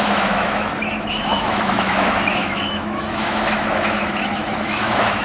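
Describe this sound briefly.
A distant personal watercraft engine drones across the lake, its pitch rising and falling a few times. Small waves wash repeatedly over a concrete boat ramp and shore rocks.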